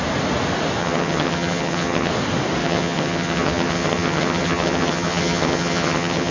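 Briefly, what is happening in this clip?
Large ocean waves breaking: a steady rushing noise of heavy surf and wind.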